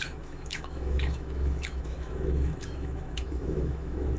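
A person chewing a mouthful of rice and boiled genjer greens close to the microphone, with soft rhythmic chewing and several short wet mouth clicks.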